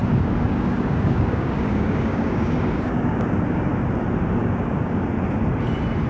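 Steady noise of city road traffic, an even wash of passing vehicles with no single one standing out.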